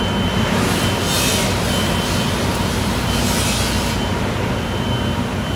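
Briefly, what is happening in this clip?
A steady low mechanical drone, like an idling engine, with a thin high steady tone over it. A few short bursts of hiss come through.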